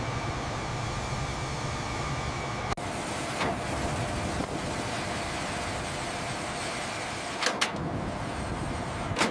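Steady airliner flight noise, then a landing gear retracting. A steady mechanical whine runs under a few clicks, and a sharp clunk comes about nine seconds in as the gear bay doors shut.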